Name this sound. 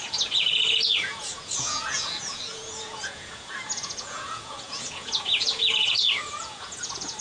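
bird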